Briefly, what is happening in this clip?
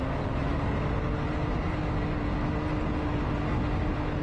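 Can-Am Maverick X3 side-by-side UTV being driven, its engine running under steady throttle amid continuous wind and terrain noise.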